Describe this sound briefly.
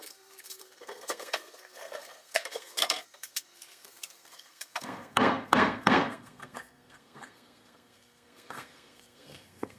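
Wooden wedges being worked in to pry the pegged back panel off an antique wooden chest.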